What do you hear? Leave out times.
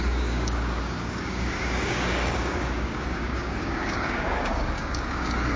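Road traffic.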